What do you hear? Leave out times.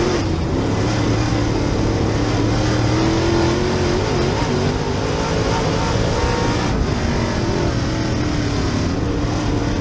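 Super late model race car's V8 engine heard from inside the cockpit.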